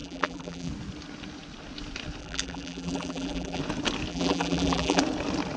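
Mountain bike riding down a narrow dirt and stone singletrack: tyres crunching over the ground with many scattered clicks and rattles from the bike, growing louder about halfway through as the trail turns stony.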